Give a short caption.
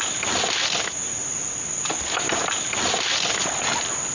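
Insects droning steadily at one high pitch.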